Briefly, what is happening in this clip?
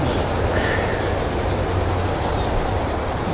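Outdoor ambience with a steady, high insect trill.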